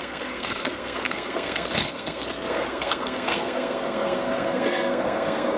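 A boat motor runs steadily, with short splashes and rattles of water, net and lure at the boat's side as a netted musky is unhooked. The loudest splash comes near the end.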